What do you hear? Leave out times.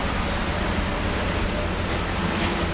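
Steady low rumble.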